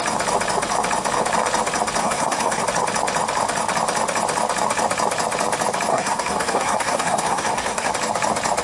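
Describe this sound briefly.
Mamod SP8 model steam engine running steadily, with a rapid, even mechanical beat of small ticks.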